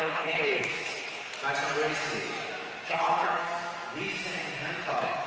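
Men's voices in a large hall, talking or calling out in several short phrases, quieter than the commentary and with no clear words.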